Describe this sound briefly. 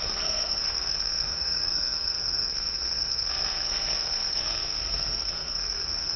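Freight train of flatcars loaded with steel rail rolling slowly past on a curve.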